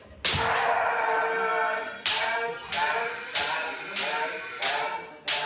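Kendo practice: a run of sharp cracks, each followed by a shouted kiai. After a longer shout near the start, they come in a steady rhythm about one and a half times a second.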